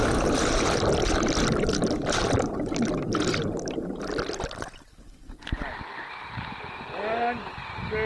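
Underwater rushing and bubbling of lake water around a camera that has just plunged in from a high jump, loud at first and fading over about five seconds. After a cut about five and a half seconds in, quieter open air with a person's voice calling out briefly near the end.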